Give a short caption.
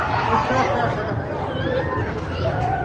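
A group of girls and young women talking over one another in lively chatter.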